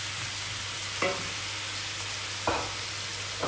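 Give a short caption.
Raw minced meat sizzling in hot oil with onions in a stainless steel pan.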